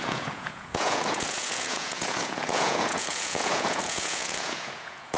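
Weco Alligator consumer firework firing: a sharp bang about a second in, then about four seconds of dense crackling as its shots burst into many small golden crackling stars, fading out before a second bang near the end.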